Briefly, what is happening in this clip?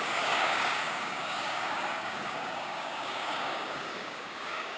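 Jet engines of an Airbus A321 (IAE V2500 turbofans) spooling up for takeoff.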